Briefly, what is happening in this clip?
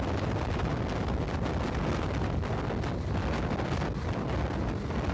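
Steady wind buffeting the microphone over the running rumble of an Indian Railways passenger train moving at speed, heard from an open coach door or window.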